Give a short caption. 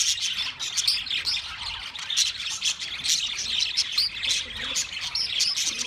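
A flock of budgerigars chattering and warbling without pause, a dense mass of many overlapping high chirps.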